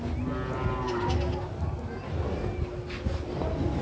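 Two faint, drawn-out calls from a distant animal, one early on and one just past the middle, over low room noise.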